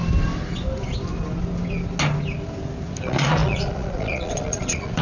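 Steel clamp parts clinking together as a threaded rod and its handle are fitted into the nut of a homemade C-clamp: four sharp metal knocks, the loudest about two-thirds of the way through, over a steady low hum.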